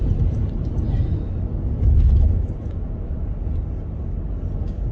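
Road and engine rumble inside a moving car's cabin, steady and low, swelling louder for about half a second around two seconds in.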